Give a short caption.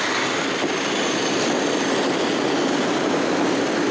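Steady road and traffic noise heard from a vehicle moving through city traffic.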